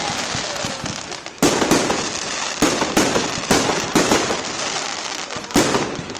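Fireworks: aerial shells bursting in the sky, a loud bang every second or so, each trailing off in crackle and echo.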